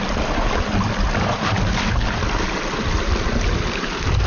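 Steady rush of a shallow stream flowing over stones, with low, uneven rumbles of wind on the microphone.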